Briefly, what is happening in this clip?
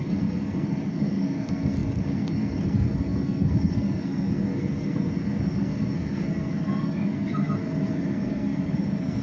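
Steady roar of a small metal-melting furnace's electric air blower, with a constant motor whine, running while molten aluminium is poured into a lost-foam sand mould.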